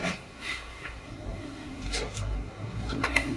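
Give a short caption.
Handling noises as a person reaches down and picks something up: scattered light knocks and clicks.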